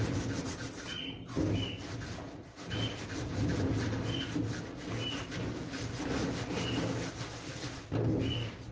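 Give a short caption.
Rapid back-and-forth scrubbing of greasy sheet metal inside a gas stove, rubbing to lift off built-up grease.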